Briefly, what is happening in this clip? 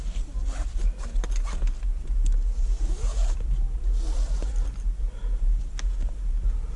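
Aluminium carabiners and quickdraws jangling, clicking and scraping against a rusted steel anchor chain as climbing gear is handled at the anchor, in many short clicks over a steady low rumble on the microphone.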